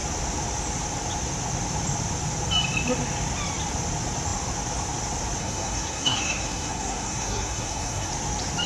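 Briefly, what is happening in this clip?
Steady high-pitched insect chorus.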